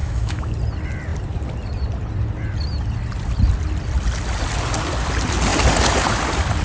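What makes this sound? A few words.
waves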